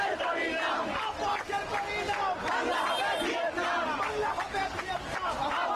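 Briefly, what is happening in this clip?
A large crowd of protest marchers shouting slogans together, many voices overlapping without pause.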